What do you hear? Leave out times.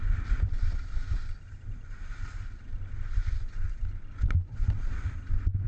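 Skis sliding and scraping over chopped-up, crusty snow on a downhill run, a continuous hiss, with wind rumbling on the camera microphone.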